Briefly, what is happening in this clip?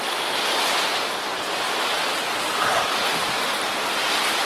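Storm wind roaring steadily through the trees, with rain falling, and a couple of faint knocks.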